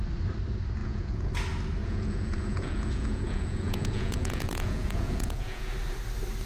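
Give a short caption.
Roller coaster train climbing its chain lift hill: a steady low rumble and rattle of the car on the lift.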